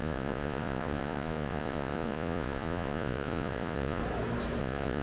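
N700-series Shinkansen train rolling slowly past the platform: a steady rumble with faint high whines at times, and a short hiss about four seconds in.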